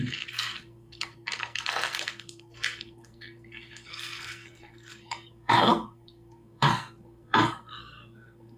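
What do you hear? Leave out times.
Plastic bag holding a little water, twisted tight by hand: rustling and crinkling.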